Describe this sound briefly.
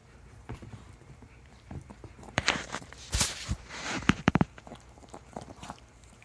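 Small dog licking a person's face in short, irregular strokes.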